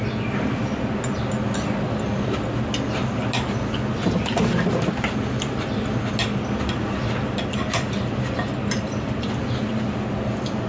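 Eating instant noodles from a ceramic bowl: scattered sharp clicks and clinks of a metal spoon and fork against the bowl with the sounds of eating, a little louder about four and a half seconds in, over a steady low hum.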